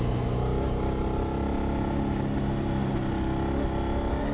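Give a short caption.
1993 Honda CBR900RR Fireblade's inline-four engine pulling at steady revs while the bike is ridden.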